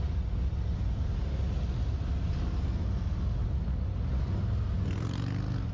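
Heavy motorcycles running at low speed through tight cone turns, a loud, steady low rumble.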